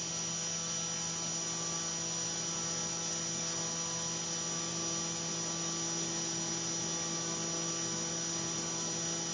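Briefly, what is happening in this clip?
Drone-scale propeller and its electric motor on a thrust test stand running steadily at about 5000 RPM: a faint, even hum.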